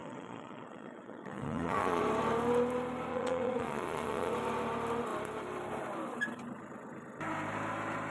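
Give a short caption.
Kubota 21 hp mini tractor's diesel engine running under load as it pulls an inter-row cultivator through the soil.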